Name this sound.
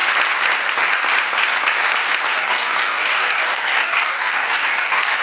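applause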